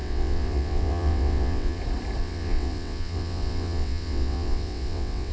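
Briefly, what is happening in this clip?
Wind buffeting the microphone: a steady, fluttering low rumble with no distinct events.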